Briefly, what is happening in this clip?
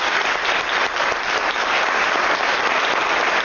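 Audience applauding.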